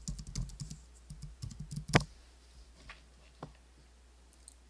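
A password typed on a computer keyboard: a quick run of key taps for about two seconds, ending in one harder keystroke, then two or three single clicks.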